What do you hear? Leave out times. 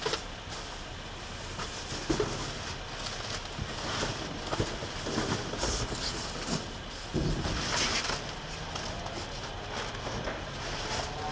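Plastic sheeting and bubble wrap rustling and crinkling as loose trash is pulled about, with scattered knocks of cardboard and foam pieces, a few of them sharper. A steady low rumble runs underneath.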